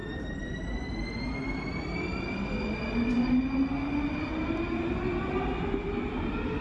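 Warsaw Metro train pulling out of the station, its motor whine rising steadily in pitch as it accelerates, over the rumble of wheels on rails.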